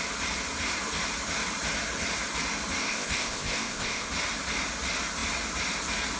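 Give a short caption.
Steam locomotive Clan Line, a Southern Railway Merchant Navy class Pacific, hissing steam steadily at close range.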